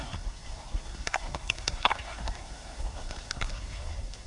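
Water sloshing and splashing as a hand and camera dip into shallow pond water to release a fish, with a cluster of small clicks and knocks between about one and two seconds in and a few more later over a low rumble.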